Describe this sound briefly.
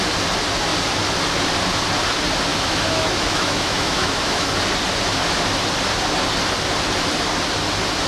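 A steady, even rushing hiss at a constant level, which starts and stops abruptly.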